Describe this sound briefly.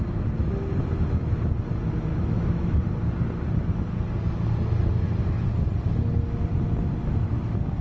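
Honda Gold Wing motorcycle with sidecar cruising at steady road speed: a continuous engine drone mixed with wind and tyre noise.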